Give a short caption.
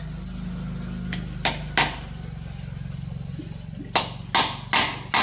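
Hammer driving nails into small pieces of wood: two taps.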